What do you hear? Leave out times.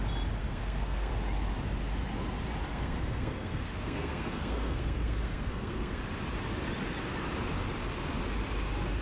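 Ocean surf breaking and washing up the beach, a steady rushing noise.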